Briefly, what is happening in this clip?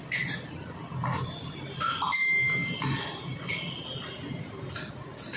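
Eating sounds: chewing, with light scattered clicks and clinks of bamboo satay skewers against a plate.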